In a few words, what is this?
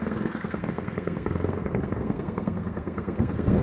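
motorcycle engine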